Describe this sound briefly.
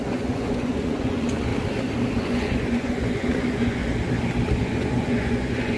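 A steady engine hum holding one pitch over a low rumble.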